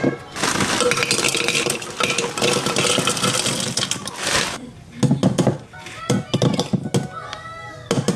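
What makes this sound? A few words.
blender cup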